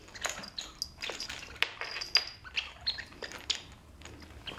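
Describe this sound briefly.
A cat playing with a dangling toy: irregular taps and scuffs from paws and claws on the wooden floor, with the small metal tag on its collar jingling in short high chimes as it bats and rolls.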